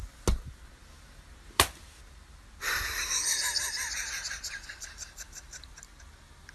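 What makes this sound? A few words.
knock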